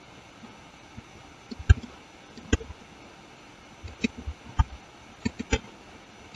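Computer mouse clicking at irregular intervals, about a dozen single clicks, with the loudest a little over one and a half seconds in.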